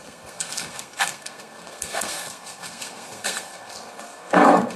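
Handling noise from a handheld camera being swung about: scattered rustles and light clicks, then one louder, sudden scrape or bump near the end that fades within about half a second.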